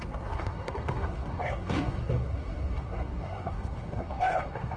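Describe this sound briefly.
Chickens clucking in the coop.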